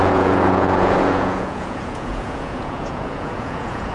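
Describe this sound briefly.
Street traffic.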